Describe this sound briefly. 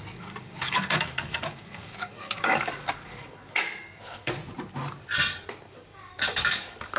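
Irregular small clicks, taps and light metallic clinks of hand tools and a circuit board being handled as a replacement capacitor is fitted onto a TV power-supply board.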